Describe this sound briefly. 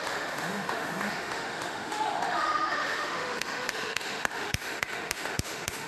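Voices in a large hall.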